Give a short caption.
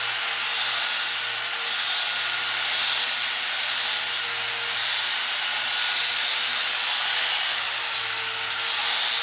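Electric angle grinder running steadily with a 1500-grit dry resin diamond polishing pad pressed on a marble floor: a steady motor whine whose pitch wavers slightly, over the hiss of the pad rubbing dry on the stone.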